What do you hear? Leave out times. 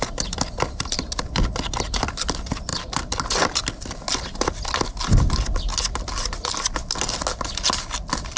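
A metal spatula stirring and scraping a stiff cement-based hydraulic sealing compound in a plastic tub as it is mixed with water for filling cracks in concrete: a fast, continuous run of gritty scrapes and clicks, with a couple of louder knocks against the tub.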